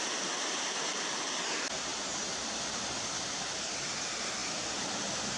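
River rapids: white water rushing over rocks in a steady, even rush that drops a little in level about one and a half seconds in.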